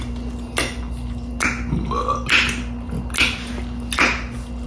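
Fingers snapping in a steady rhythm, a sharp snap a little more often than once a second, with a faint steady hum underneath.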